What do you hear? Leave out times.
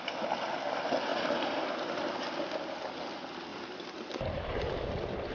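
2022 Ford Bronco Everglades tyres rolling over gravel and beach stones: a steady crackling crunch.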